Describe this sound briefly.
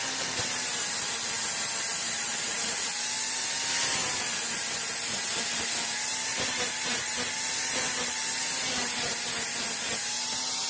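Electric angle grinder grinding steel, the motor's pitch wavering under load over a hissing grind.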